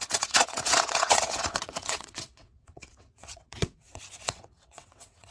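A Pokémon booster pack's foil wrapper being torn open and crinkling for about three seconds, then softer rustles and a few light clicks as the cards are drawn out of the pack.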